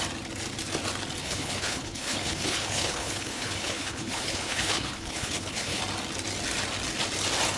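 Hands in thin plastic gloves squeezing and tossing sliced radish and stir-fried beef in a stainless steel bowl: continuous irregular crinkling of the gloves with soft wet squishing of the food.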